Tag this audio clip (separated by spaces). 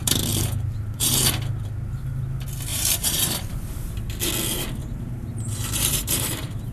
field-recording metal metallic rust scrape